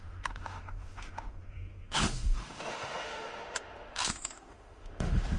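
Two shotgun shots about two seconds apart, the second louder, each a sharp crack with a short echo trailing off.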